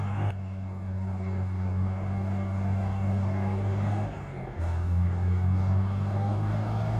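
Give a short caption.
Heavy diesel engine of earthmoving machinery running under changing load, its note stepping up and down several times as the machine works.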